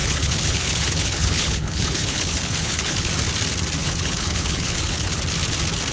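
Steady road noise inside a moving car on a wet road: a low engine and tyre rumble under an even hiss of tyres on the wet surface and falling snow and slush on the windscreen.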